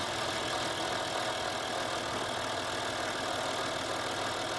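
Audi 2.5 TDI AKE V6 turbodiesel engine idling steadily.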